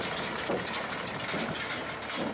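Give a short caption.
Vintage tractor engine running, with a dense rapid clatter over it, gradually getting quieter.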